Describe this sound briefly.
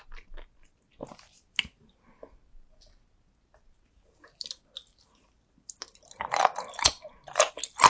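Close-miked chewing of raw sea cucumber: rapid crunches and wet clicks as the firm, chewy flesh is bitten down.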